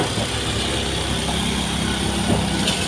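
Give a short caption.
Small motorcycle engines running on a busy street.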